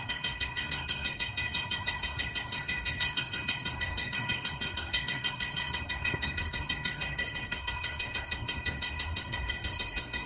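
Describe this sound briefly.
Vintage mechanical railroad crossing bell ringing fast and steadily in rapid, even strokes, with a low rumble beneath.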